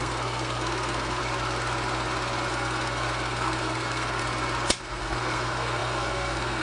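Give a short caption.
Super 8 film projector running: a steady mechanical whir with a constant low mains hum.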